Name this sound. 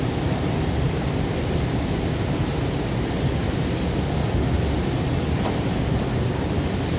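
workshop hum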